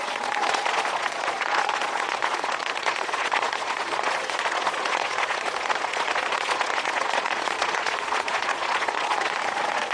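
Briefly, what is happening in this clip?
Steady rain falling, a dense patter of countless drops with no pause.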